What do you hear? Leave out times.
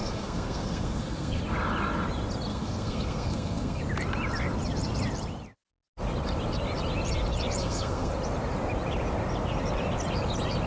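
Steady wind noise on the microphone under a storm, with birds chirping and calling throughout.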